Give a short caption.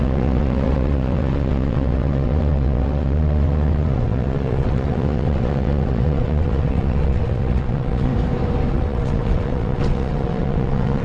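Volvo B7TL double-decker bus running on the move, heard from the upper deck.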